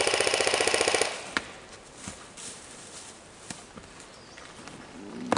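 An airsoft electric rifle fires a full-auto burst: a rapid buzzing string of shots lasting about a second and a half. Scattered light snaps follow, with a louder one near the end.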